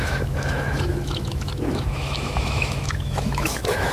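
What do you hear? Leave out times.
Water being poured out and gurgling as a dog is given a drink, with irregular splashing and scraping.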